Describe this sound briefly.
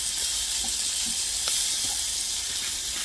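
Eel fillets sizzling on a charcoal grill, a steady hiss with a few light clicks of metal tongs and scissors against the grate.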